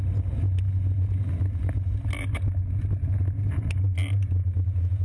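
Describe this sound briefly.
Loud, steady low rumble of wind and road vibration picked up by a GoPro camera mounted on a moving bicycle's seat post.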